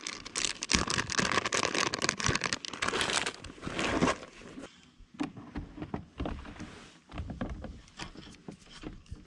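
Rustling and crinkling of plastic bait packets and a tackle bag being rummaged through, then scattered light handling knocks and clicks for the rest of the time.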